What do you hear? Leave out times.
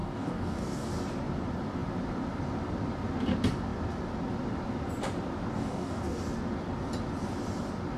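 Tsukuba Express TX-2000 series electric train running, heard from inside the cab: a steady rumble of wheels and motors, with a few sharp clicks from the track now and then.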